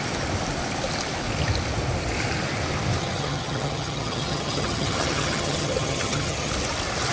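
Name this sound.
ocean waves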